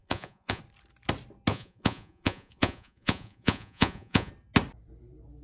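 Metal meat tenderizer mallet pounding a thin slice of beef through paper on a hard counter, flattening it for braciole: about thirteen sharp, even strikes, nearly three a second, stopping about a second before the end.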